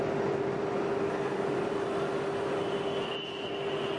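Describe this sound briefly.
ATC CNC router spindle whining steadily as the bit cuts grooves in an MDF board.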